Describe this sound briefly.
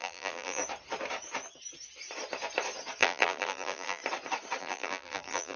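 A green vegetable being grated on the fine side of a metal box grater: quick scratchy rasping strokes.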